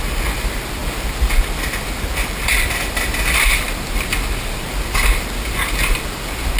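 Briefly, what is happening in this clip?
Footsteps going down a wooden spiral staircase.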